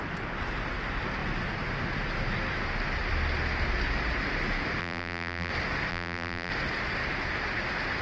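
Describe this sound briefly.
Heavy rain falling steadily during a thunderstorm, an even hiss of rain on pavement and surfaces.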